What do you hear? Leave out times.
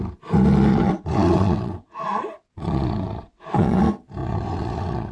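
Lionesses roaring: a series of about ten short calls, louder and softer ones alternating.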